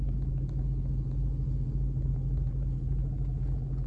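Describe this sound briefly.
Car engine idling steadily, heard from inside the car as a low, even hum.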